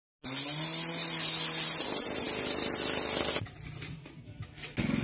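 A power tool starting suddenly about half a second in and running loudly with a steady hum; it drops away just past three and a half seconds and starts again near the end.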